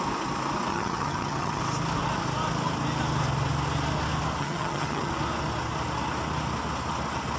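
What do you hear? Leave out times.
Recovery truck's engine running steadily while its crane is worked from the side controls to hold and lift a vehicle.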